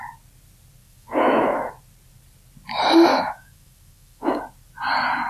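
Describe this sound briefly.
A woman's quiet breaths and sighs, close to a binaural dummy-head microphone.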